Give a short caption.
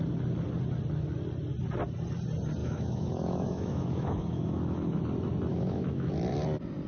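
Small mini-bike motorcycle engines running as a group rides through city traffic, with wind rushing on the microphone.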